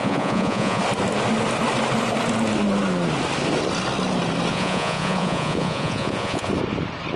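Off-road 4x4's engine revving under load as it pushes through deep mud and water, its pitch rising and falling, with tyres churning and splashing. The splashing thins out about six and a half seconds in as it climbs out of the water.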